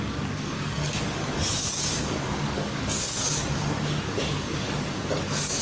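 Mie ayam (chicken noodles) being slurped into the mouth three times, each slurp a short airy draw of about half a second, over a faint steady low hum.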